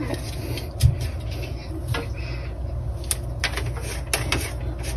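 Scattered light clicks and knocks of plastic as hands work the slip nuts of a sink's white plastic P-trap, with a sharper knock about a second in, over a steady low hum.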